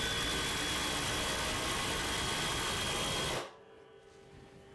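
Two cordless impact drivers, a Flex 24V FX137A and a Milwaukee M18 Fuel 2853-20, both on speed 3, hammering together as they drive bits into stacked wood: a loud, steady rattle with a thin high whine. Both cut off suddenly a little over three and a half seconds in.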